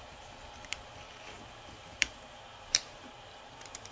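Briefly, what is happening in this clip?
Screwdriver turning small screws into the plastic motor mount of a VCR loading mechanism: faint, irregular clicks and ticks of the tip on the screw heads and plastic housing, about six of them sharper than the rest.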